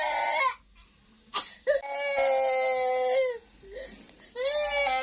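A toddler girl crying in three long, high wails, each held about a second and a half, with short catches of breath between them.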